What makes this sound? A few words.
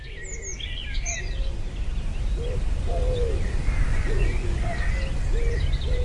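birds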